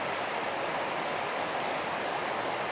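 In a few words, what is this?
rain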